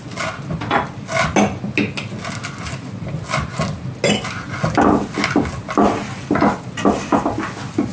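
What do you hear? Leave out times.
Kitchen work sounds: hands mixing a grated onion and walnut filling in a metal bowl.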